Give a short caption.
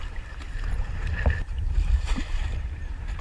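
Kayak paddling: the paddle dipping and water splashing and lapping around a plastic kayak hull, over a low rumble.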